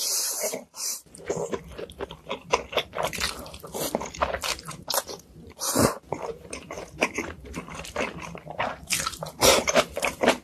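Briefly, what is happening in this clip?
Close-miked eating sounds: a person slurping instant noodles and chewing wet mouthfuls, with many small mouth clicks and a few longer slurps.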